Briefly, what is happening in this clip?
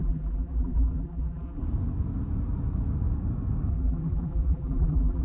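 Steady low rumble of a car driving at an even speed, heard from inside the cabin: tyre and engine noise with no change in pace.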